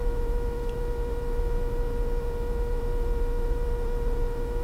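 Steady electrical hum in the studio audio: one mid-pitched tone with fainter higher overtones over a low rumble, unchanging throughout.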